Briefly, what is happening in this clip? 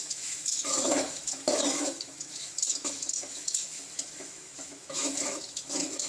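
Cooked rice tipped into a stainless steel kadai and stirred with a steel spatula: repeated scraping and clinking of metal on metal, over a steady hiss.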